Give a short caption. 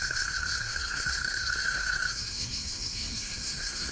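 A chorus of insects chirring steadily in a high-pitched, continuous buzz.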